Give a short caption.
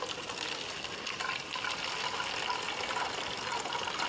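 Thin, watery liquid paint stripper pouring from a metal can into a plastic spray bottle.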